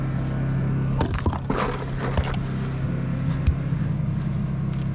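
Axe blows into red oak: a burst of sharp knocks and splintering cracks about a second in, then a single knock near the four-second mark.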